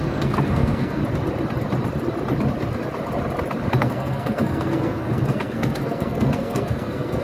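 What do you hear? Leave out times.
Miniature railway train running along the track, heard from on board: a steady rumble of wheels on rail with frequent small clicks and knocks.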